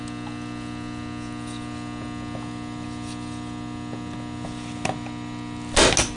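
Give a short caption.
Steady electrical mains hum throughout.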